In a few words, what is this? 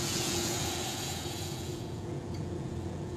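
gas torch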